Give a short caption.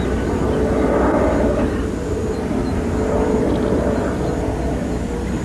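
Jet airliner's engines overhead on approach: a steady low rumble with a held droning tone, swelling now and then and slowly fading.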